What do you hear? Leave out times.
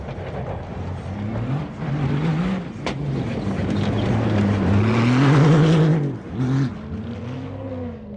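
Rally-raid vehicles' engines revving hard, the pitch climbing and dropping again and again with throttle and gear changes as they pass.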